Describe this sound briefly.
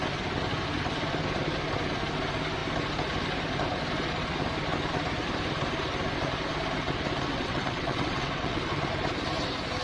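Stationary engine running steadily, belt-driving a homemade circular saw bench.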